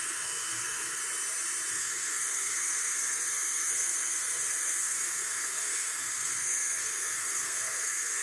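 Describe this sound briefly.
ATR 72 turboprop engine running at the stand: a loud steady hiss with a high turbine whine.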